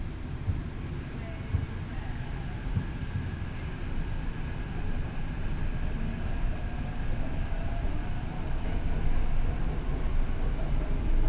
Tamsui Line, Taipei City - Tamsui Line (Taipei Metro)
from Beitou Station to Mingde Station, Binaural recordings, Zoom H4n + Soundman OKM II
Beitou District, 西安街二段257號